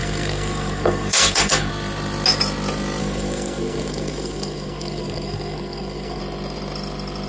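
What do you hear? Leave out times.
De'Longhi EC 270 pump espresso machine.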